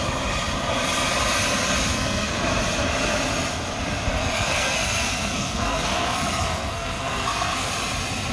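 Saxon IV K narrow-gauge steam locomotive letting off a loud, steady hiss of steam while standing at the coaling stage and moving slowly. The hiss cuts off suddenly near the end.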